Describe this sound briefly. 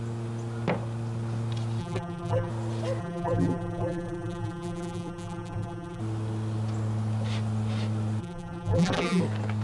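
Pneumatic nail gun firing single shots into the wooden box.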